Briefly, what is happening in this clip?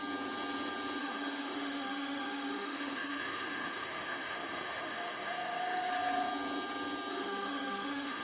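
1893 Strube & Fils lathe turning a brass rod: a steady whine from the spinning machine, with about four stretches of high-pitched cutting noise as the tool takes passes along the brass to form a tapered tip.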